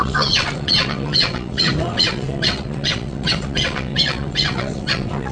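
Chukar partridge calling: a rapid, even run of sharp, clipped notes, about three or four a second, that stops near the end.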